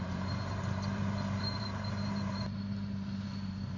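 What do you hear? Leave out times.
Crawler bulldozer's diesel engine running under load with a steady low drone.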